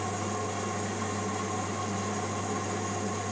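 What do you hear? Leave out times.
LG Direct Drive front-loading washing machine running a wash cycle: a steady hum and whir of the direct-drive motor turning the drum with laundry inside.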